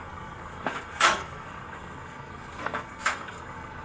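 Backhoe loader's diesel engine idling steadily, with about four short, sharp knocks, the loudest a little over a second in.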